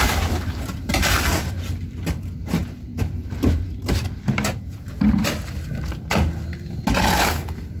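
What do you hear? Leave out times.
Hoe scraping and chopping through a pile of mortar on a concrete slab.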